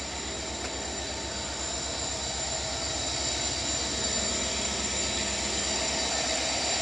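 A stationary locomotive running, a steady mechanical drone with a low throb and several held tones, growing gradually louder.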